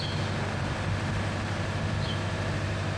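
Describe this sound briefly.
Steady low mechanical hum, like an engine or machine running. Several short high chirps come at uneven intervals over it.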